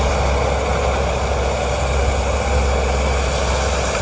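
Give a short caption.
Bobcat T590 compact track loader's diesel engine running steadily as the machine works brush at a distance.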